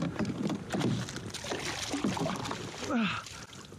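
Hooked chain pickerel thrashing and splashing at the water's surface right beside a kayak as it is brought to the net. There is a dense run of splashes that eases off after about three seconds.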